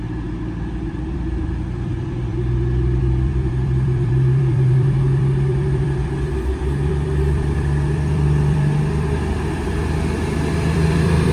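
Class 222 Meridian diesel multiple unit approaching along the platform, its underfloor diesel engines running with a steady low drone. The engine note shifts about halfway through, and the sound grows louder as the train draws alongside, with rising wheel and rail noise near the end.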